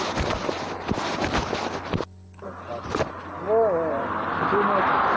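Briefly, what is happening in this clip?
Cars passing on a street, heard through a played-back recording: a swell of tyre and engine noise rises and fades, with faint voices and scattered clicks.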